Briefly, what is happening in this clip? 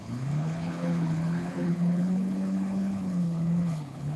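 Lada Niva engine revving hard as the 4x4 pushes through a deep muddy puddle.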